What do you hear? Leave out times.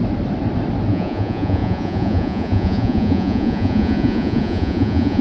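Train moving through the station.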